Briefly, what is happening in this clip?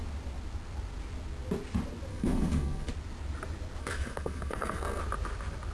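A wastebasket knocking and scraping on a vinyl floor as a cat wriggles inside it and it tips over, with a few separate knocks.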